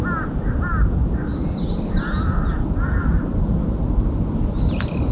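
Wild birds calling in the woods: a run of short arched chirps in the first three seconds, a brief high trill about a second in, and more high arched notes near the end, over a steady low background noise.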